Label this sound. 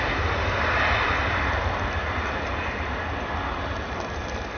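jet airliner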